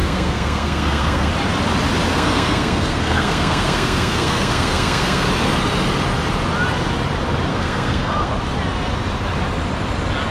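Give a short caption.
Busy city street ambience: steady traffic noise with passers-by talking.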